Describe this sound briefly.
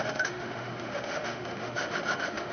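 Sandpaper glued to a stick scrubbed back and forth on a battery contact in a toy, a quick steady run of scratchy rubbing strokes. It is sanding the corrosion off the terminal down to bare brass.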